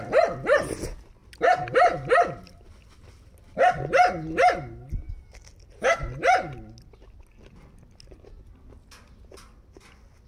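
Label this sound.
dog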